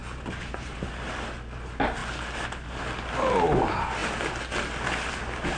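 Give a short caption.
Rustling and rubbing of a heavy battle rope's nylon protective sleeve and its nylon carry bag as the coiled rope is lifted and re-coiled by hand.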